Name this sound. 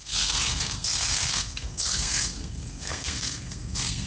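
footsteps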